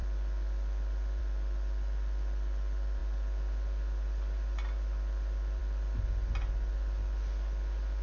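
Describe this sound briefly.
Steady electrical mains hum, a deep buzz with a stack of fainter steady overtones.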